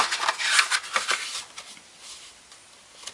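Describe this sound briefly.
Paper handling: kraft cardstock pages and an envelope rustling and sliding over a cutting mat.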